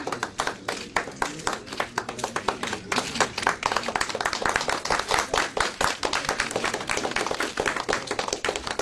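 Applause from a small gathering: many quick, distinct hand claps, steady throughout and cutting off abruptly at the very end.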